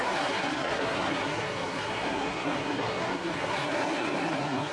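Road traffic going past: a continuous rush of engines and tyres from motorcycles, cars and a small box truck, with a low steady engine hum coming up in the second half.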